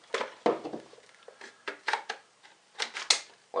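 Circle 10 AK-47 magazine being fitted into the rifle's magazine well: a series of sharp clicks and knocks of magazine on receiver, the loudest about three seconds in as it seats.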